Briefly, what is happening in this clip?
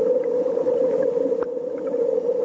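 Muffled, steady rush of river current recorded underwater among the stones of a clear, flowing stream.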